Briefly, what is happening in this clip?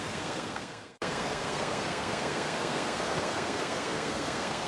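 Steady rush of falling water from a nearby waterfall, an even unbroken noise.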